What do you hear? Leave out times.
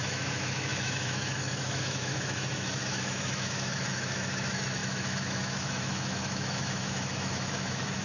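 Twin-head gas roofing torch burning steadily, a constant rushing noise with a low hum underneath. Its flame is melting the underside of an APP modified-bitumen membrane as the roll is torched down and fully bonded.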